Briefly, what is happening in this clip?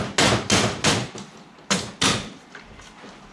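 Hammer blows tapping an aluminium checker-plate tray into a folding chair's aluminium frame to persuade a tight fit.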